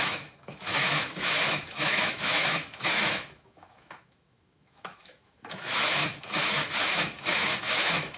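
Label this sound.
knitting machine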